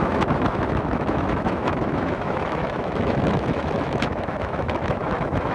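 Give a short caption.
Strong wind buffeting the microphone: a loud, continuous rumbling roar that stays heavy throughout.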